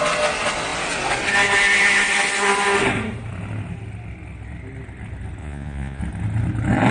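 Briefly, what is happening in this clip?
Twin-turbo Buick Skylark drag car engine.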